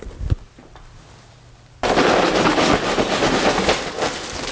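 A cardboard box being opened with a few knocks, then about two seconds in a loud, sudden rush of crinkling plastic as sealed bags of LEGO pieces slide out of the box, lasting nearly three seconds.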